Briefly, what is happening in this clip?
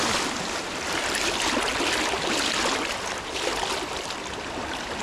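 Shallow, fast-flowing river rushing over stones, a steady noise, with wind buffeting the microphone.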